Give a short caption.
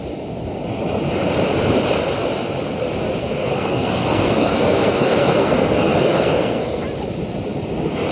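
Small sea waves breaking and washing up a sandy beach.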